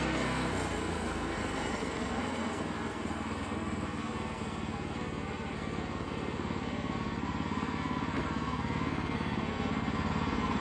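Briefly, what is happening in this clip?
Portable sawmill's engine running steadily.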